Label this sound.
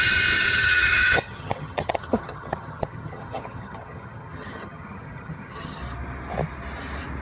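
spray can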